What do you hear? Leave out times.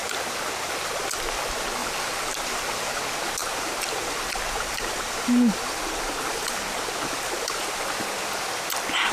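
Langsat fruit being peeled and eaten: a scattering of sharp, wet clicks from the peel cracking and the lips and mouth smacking while chewing, over the steady rush of a shallow stream.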